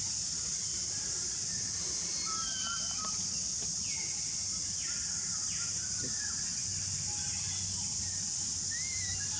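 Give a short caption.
Steady high-pitched insect drone, like a cicada chorus, with scattered short high chirps and squeaks over it.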